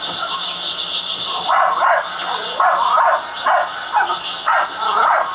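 A dachshund barking repeatedly, short sharp barks about two a second, starting about one and a half seconds in and stopping shortly before the end.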